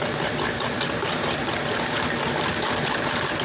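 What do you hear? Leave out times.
Wire balloon whisk beating a thin custard mixture of egg, sugar, goat yogurt and vanilla in a ceramic bowl.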